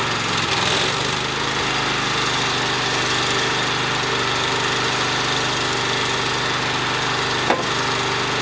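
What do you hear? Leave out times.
Wood-Mizer LT35 portable band sawmill running, its band blade cutting through an American chestnut log with a steady high whine over the engine.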